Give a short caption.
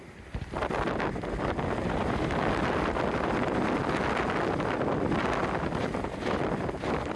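Storm-force wind buffeting the microphone.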